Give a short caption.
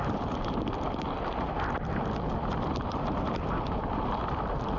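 Wind buffeting the microphone of a camera mounted on a wing-foiling wing, a steady low rumble.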